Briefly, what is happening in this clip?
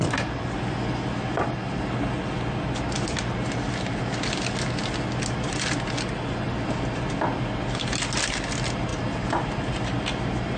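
Gloved hands handling snack toppings on a crepe in a paper cone: scattered light clicks and taps, with short bursts of rustling, over a steady low hum.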